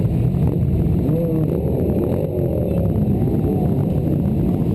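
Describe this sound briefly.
Engines of a large pack of sport motorcycles running at low speed, with many overlapping revs rising and falling as riders blip their throttles.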